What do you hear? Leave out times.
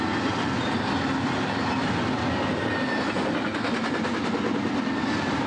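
Double-stack intermodal train's well cars rolling past: a loud, steady rumble of steel wheels on the rails, with faint high squealing tones from the wheels.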